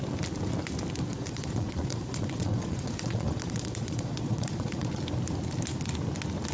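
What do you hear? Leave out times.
Crackling wood fire: a steady low rumble of burning logs with irregular sharp pops and crackles scattered throughout.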